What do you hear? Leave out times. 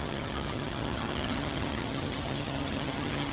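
Strong steady storm wind buffeting the microphone, from hurricane winds of about 30 mph, with a faint steady hum underneath.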